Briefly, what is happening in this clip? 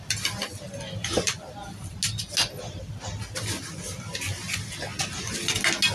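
Scattered clicks and knocks of a wooden wayang golek rod puppet being handled, its arm rods and body knocking together as it is gripped and lifted, with cloth rustling.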